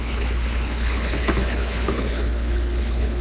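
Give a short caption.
Pot of beet soup at a rolling boil on an electric stovetop: steady bubbling and sizzling with a few light clicks, over a constant low hum.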